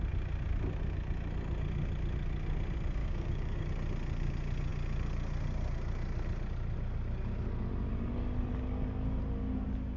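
Car engine running with steady road noise; near the end an engine tone swells and bends in pitch.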